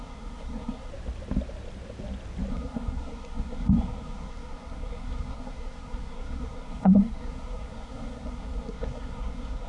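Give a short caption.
Muffled water sound picked up by a submerged camera: a steady low hum with a faint pouring, trickling wash. A few dull knocks break it.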